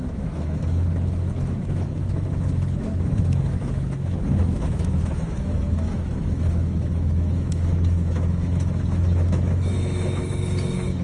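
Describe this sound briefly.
A vehicle driving slowly through a flooded street, heard from inside the cabin: a steady low engine hum with the wash of floodwater around the vehicle.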